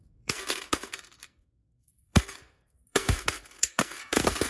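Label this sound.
coins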